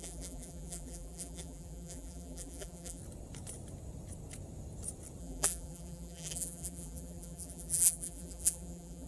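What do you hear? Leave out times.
A small hand-held can opener working its way around a metal tin of smoked ham: a long run of fine, rapid metallic ticks and scrapes.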